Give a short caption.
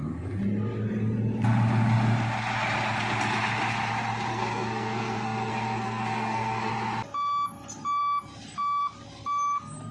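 Road milling machine at work.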